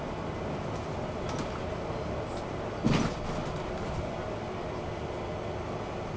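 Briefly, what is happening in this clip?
Bus in motion, a steady rumble.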